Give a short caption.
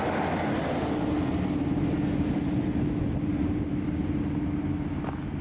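V/Line Sprinter diesel railcars idling.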